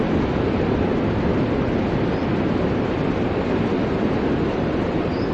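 Ocean surf: a steady rush of waves breaking and washing in, with no single crash standing out.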